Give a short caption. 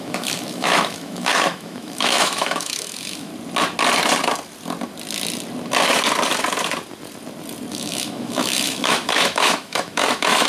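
Irregular clatter of clicks and scrapes as a Bengal cat paws and knocks at a small ball-shaped electric fan on its wire stand.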